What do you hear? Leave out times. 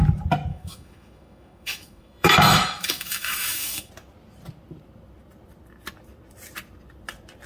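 Bananas being peeled by hand at a chopping board: intermittent soft tearing of the peels with small knocks and clicks.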